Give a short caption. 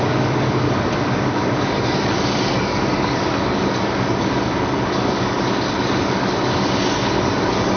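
Steady engine drone and tyre noise on a wet road, heard from inside the cab of a moving vehicle.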